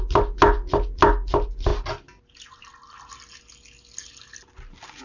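A run of about eight quick, evenly spaced ringing taps, followed by a stream of water poured into a glass dish of dry glass-noodle vermicelli. Near the end comes the crinkle of plastic wrap being pulled over the dish.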